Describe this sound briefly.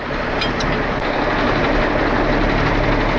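A truck engine idling steadily.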